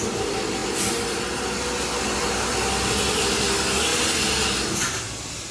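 SYX Moto 50cc two-stroke mini dirt bike engine running, getting louder for about a second around three and a half seconds in, then settling back.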